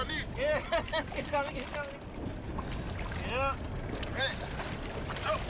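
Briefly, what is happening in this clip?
Men's voices calling back and forth between boats, partly drowned by a steady low rumble of wind on the microphone and moving water.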